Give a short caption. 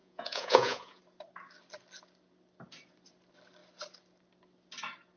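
Chef's knife chopping through red cabbage onto a cutting board: a string of irregular crisp chops and knocks.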